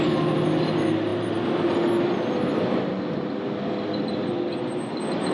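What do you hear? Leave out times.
Busy exhibition-hall noise with a steady crowd murmur. Over it, the engine hum of radio-controlled model trucks' sound modules comes and goes.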